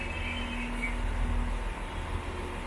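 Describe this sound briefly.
Northern Class 195 diesel multiple unit drawing slowly along the platform and coming to a stand, with a steady low rumble of engine and wheels.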